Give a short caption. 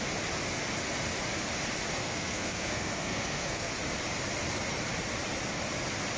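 Swollen river in flood.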